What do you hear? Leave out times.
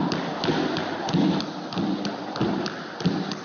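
Skipping rope doing double unders.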